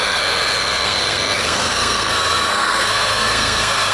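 Corded Ozito electric rotary polisher running with a wool pad, buffing cutting compound into a fibreglass boat's gel coat: a steady motor whine whose pitch shifts about one and a half seconds in.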